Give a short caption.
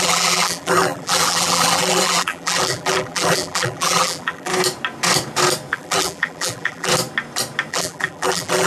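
Mechanical clatter of a printing machine.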